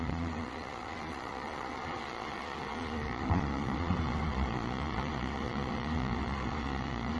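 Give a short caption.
Heavy machinery engine running.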